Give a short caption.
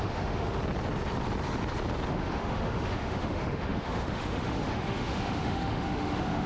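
Onboard sound of a Sodikart rental go-kart at racing speed: the engine runs continuously, its pitch dipping and rising again through the corners, under heavy wind noise on the camera microphone.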